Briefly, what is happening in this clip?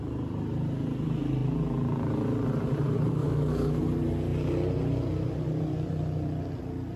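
A passing vehicle's engine.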